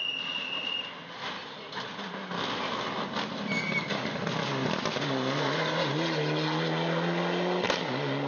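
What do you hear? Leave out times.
Rally car coming past at speed on a tarmac stage.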